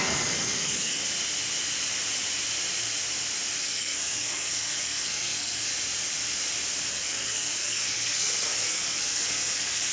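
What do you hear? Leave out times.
A 5-ton fully hydraulic closed-die forging hammer striking a hot workpiece.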